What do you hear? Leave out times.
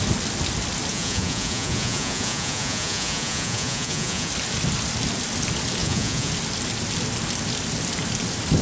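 Heavy monsoon rain pouring steadily, with a few short, low rumbles of thunder; the loudest comes late on.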